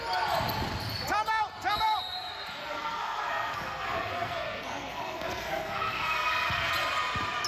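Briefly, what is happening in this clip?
A basketball being dribbled on a gym court, with sneaker squeaks and the voices of players and spectators echoing in the large hall.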